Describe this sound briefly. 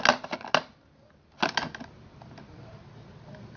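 Hard plastic toys clicking and clattering as they are handled.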